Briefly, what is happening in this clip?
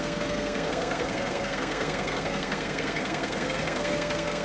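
Forklift engine running while lifting and moving the planer's infeed table on chains.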